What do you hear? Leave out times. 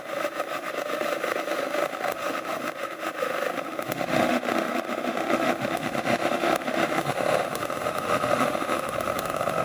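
Two-stroke chainsaw running under load as it rips lengthwise along a felled damar log.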